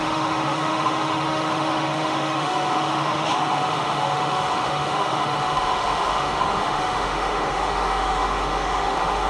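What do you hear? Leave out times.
Cotton candy machine running, its motor and spinning head giving a steady whirring hum with a few faint shifts in the low end.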